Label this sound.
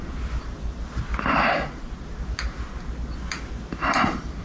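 breathing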